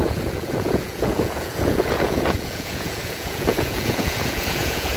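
Wind buffeting the microphone in uneven gusts, a low rumbling noise that swells and drops.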